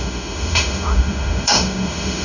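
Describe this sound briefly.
Metal ladle clinking against the pot and plate while scooping boiled fish pieces out of a pot of water: several separate sharp clinks.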